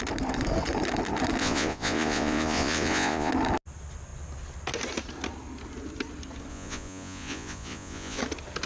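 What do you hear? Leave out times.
Wheelchair wheels rolling over concrete skatepark surfaces, heard from a camera under the seat: a loud rumble with many rattling clicks.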